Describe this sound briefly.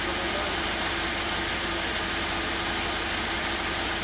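Truck-mounted water-well drilling rig running steadily.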